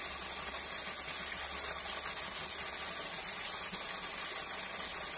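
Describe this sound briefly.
Steady rushing of a waterfall: an even hiss that does not change.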